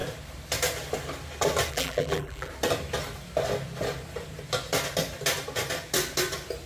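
Metal popcorn-machine pot tipped and shaken over the display cabinet to empty it: irregular clattering knocks and rattles of metal as fresh popcorn pours out, over a steady low hum.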